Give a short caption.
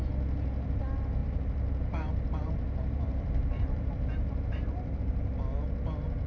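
Steady low rumble of a 1983 motorhome's engine and road noise heard inside the cab while driving, with faint wavering sounds over it.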